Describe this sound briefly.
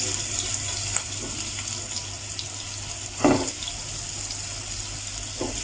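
Oil sizzling with a steady soft hiss in a nonstick frying pan as raw mince meatballs are set into it one at a time, each landing with a short soft thud.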